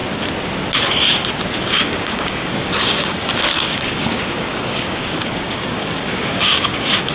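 Folded paper origami modules rustling and clicking faintly as they are handled and slid onto a paper model, with a sharp tick about half a second in and soft rustles after it.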